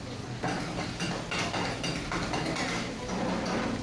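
Metal pans and utensils clinking and clattering on a stainless-steel gas range, a string of irregular sharp knocks from about half a second in.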